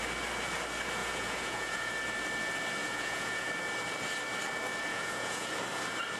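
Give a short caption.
Pet grooming dryer blowing a steady rush of air through its hose, with a steady high whine over the noise.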